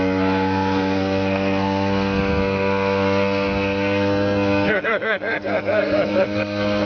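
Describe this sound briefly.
Small engine of a long-shaft outboard motor pushing an inflatable boat, running steadily at one pitch.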